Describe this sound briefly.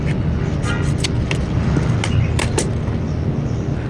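Light clicks and taps from handling a utility knife and a tube hole punch on a tabletop.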